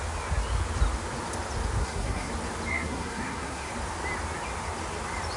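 Small birds chirping faintly in short, scattered high notes, over an uneven low rumble on the microphone.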